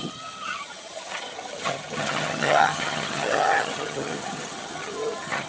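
JNR C61 20 steam locomotive hissing steam as it moves slowly forward, under the chatter and calls of children and other onlookers, with a few brief clicks.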